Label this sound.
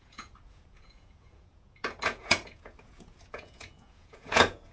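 motorcycle wheel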